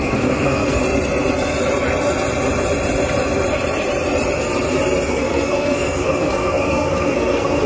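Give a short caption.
A loud, steady machine drone, like a running motor, holds through the whole stretch, with indistinct voices underneath.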